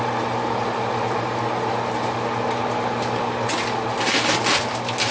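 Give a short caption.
Steady electric motor hum with a pot of yellow rice simmering on the stove.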